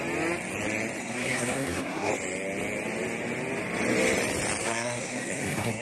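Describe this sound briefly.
A line of motorcycles riding past one after another, Yamaha RX-King two-strokes among them. Their engines rise and fall in pitch as each one revs and goes by.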